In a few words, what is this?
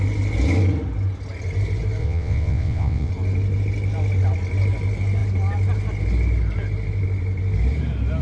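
car engine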